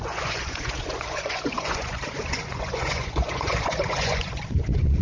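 Shallow seawater splashing and sloshing as a hooked blue stingray flaps at the surface, with louder splashes near the end.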